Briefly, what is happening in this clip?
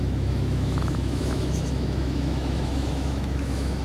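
Motor traffic on a main road.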